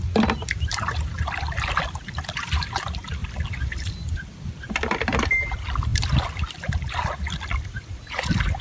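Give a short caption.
Hands sloshing and splashing in shallow muddy water while groping through the mud for fish by hand, a string of irregular small splashes and trickles over a low rumble.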